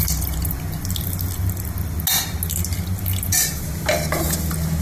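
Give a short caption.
Kitchen utensils clinking against an aluminium pressure cooker.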